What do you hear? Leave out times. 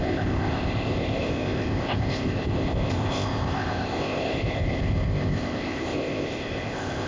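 Florida East Coast Railway intermodal freight train's flatcars, loaded with highway trailers, rolling past at close range: a steady rumble of steel wheels on the rails.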